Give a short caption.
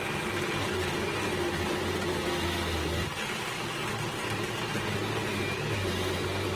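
Master Chef countertop blender motor running steadily while blending a smooth green purée of spinach, cucumber and ginger.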